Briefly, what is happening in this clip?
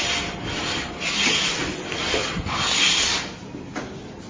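Hand sanding on wood.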